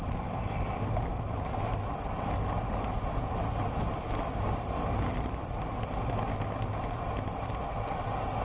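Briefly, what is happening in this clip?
Steady wind rush over a bike-mounted camera's microphone, mixed with tyre noise on asphalt, as a road bike rides at about 45 km/h.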